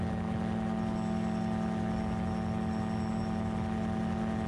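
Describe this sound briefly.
Magni M16 gyroplane's engine and pusher propeller, heard from on board, going up to full power for takeoff.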